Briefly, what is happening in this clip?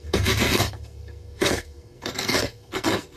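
Wide bench chisel paring quartersawn beech by hand: a series of short scraping strokes, often two or three in quick succession, each lifting a curled shaving.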